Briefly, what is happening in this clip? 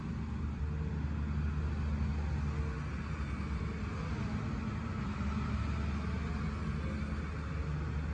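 Cummins diesel engine of a Hyundai R210 crawler excavator running steadily with a low, even rumble while the upper structure slews and the boom and arm move.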